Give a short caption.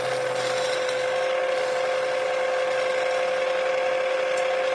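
Wood lathe running with a steady whine while a hand chisel cuts into the spinning wooden spindle, a continuous scraping as shavings come off.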